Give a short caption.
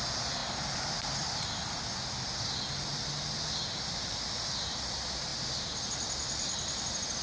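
Steady background drone of distant rush-hour traffic.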